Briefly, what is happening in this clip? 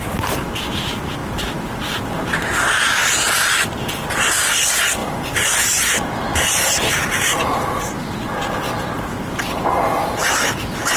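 Felt-tip marker writing on a sheet of paper.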